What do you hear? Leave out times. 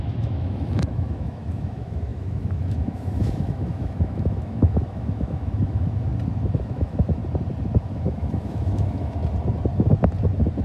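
Steady low vehicle rumble heard from inside a pickup truck's cab, with scattered small clicks and knocks through it.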